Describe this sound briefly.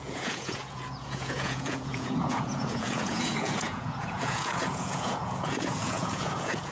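A horse's hooves stepping in sand footing, with scattered short taps as she moves on a rope looped around a hind leg.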